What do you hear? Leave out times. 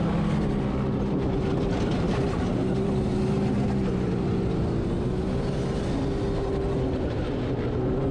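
Sand rail buggy engine running at speed across the dunes, its note fairly steady with slow wavering.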